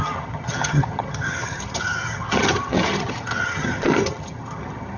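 A hardboard back panel is pulled out of a Hammond organ cabinet and set aside, with scraping and several knocks. The loudest knock comes about four seconds in.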